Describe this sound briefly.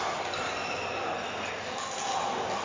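Busy badminton hall: rackets hitting shuttlecocks and players' footwork thudding on the courts, with indistinct voices in a large echoing hall.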